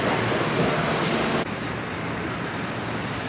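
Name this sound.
urban ambience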